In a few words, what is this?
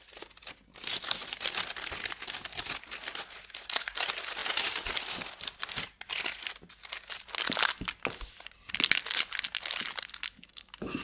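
parchment paper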